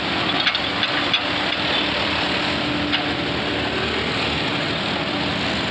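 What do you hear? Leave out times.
Komatsu PC130F hydraulic excavator running steadily at working revs, its diesel engine and hydraulics carrying a steady hum through dense mechanical noise.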